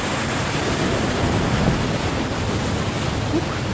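Fast water rushing down a weir's canoe chute and churning around an inflatable canoe, a steady, even rush.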